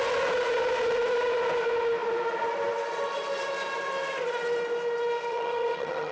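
The pack of 2010 Formula 1 cars' 2.4-litre V8 engines running together as a high-pitched chorus of engine notes at several pitches, a few of them shifting. It gets a little quieter from about halfway.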